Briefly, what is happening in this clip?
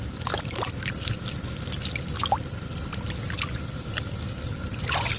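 Gloved hands groping through shallow muddy water and mud, sloshing and splashing.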